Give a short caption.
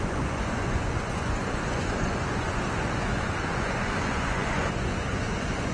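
Steady city street traffic noise, an even, continuous wash of vehicles with no single one standing out.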